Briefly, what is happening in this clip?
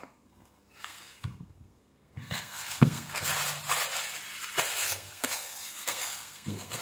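Crumpled cloth rag rustling and rubbing in two long spells, with scattered knocks and taps as small drill parts are handled on the workbench.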